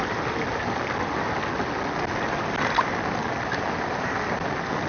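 Steady rain falling on standing floodwater, a constant even hiss of drops with a faint tick or two about halfway through.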